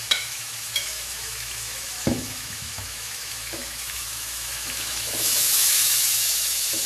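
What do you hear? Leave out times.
Onion, tomato and ground-spice masala sizzling in a frying pan while a wooden spatula stirs it, scraping and knocking against the pan.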